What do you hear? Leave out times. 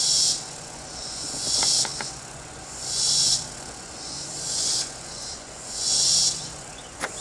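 A cicada singing.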